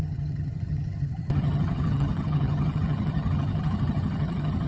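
2001 BMW F 650 GS's 652 cc single-cylinder four-stroke engine running with an even, rapid pulse, getting suddenly louder about one and a half seconds in.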